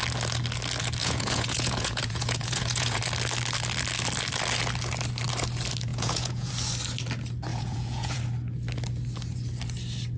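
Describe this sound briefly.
Blind-box packaging crinkling and tearing as a figure is unwrapped by hand.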